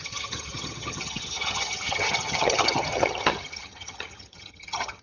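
Water poured from a metal jug into an aluminium pressure cooker onto soaked white beans, a steady splashing stream that fades away and stops near the end.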